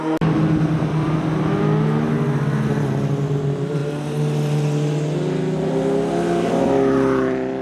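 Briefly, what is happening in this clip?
Sport motorcycle engines revving as bikes lean through a bend one after another, the pitch climbing and dropping with throttle and gear changes. The sound cuts abruptly from one bike to the next several times.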